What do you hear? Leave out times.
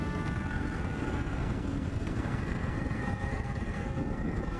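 Yamaha XJ6 inline-four motorcycle ridden at high highway speed: loud, steady wind rush over the engine's drone.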